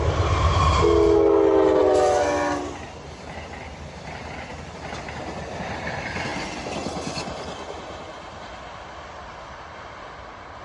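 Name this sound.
train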